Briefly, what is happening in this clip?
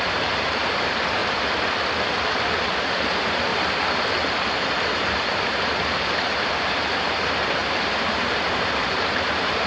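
Shallow rocky stream running steadily, a constant rush of water over stones.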